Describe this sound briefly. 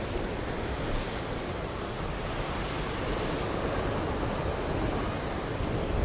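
Ocean surf washing over the rocks below, with wind buffeting the microphone.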